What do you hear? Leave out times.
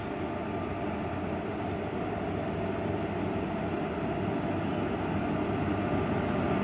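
WAP-4 electric locomotive and its passenger coaches approaching at low speed: a steady rumble of wheels on rail with a faint hum, growing louder as the train nears.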